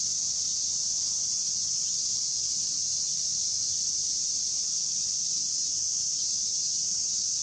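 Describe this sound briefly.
A steady chorus of insects: an even, unbroken high-pitched buzz that holds at the same level throughout.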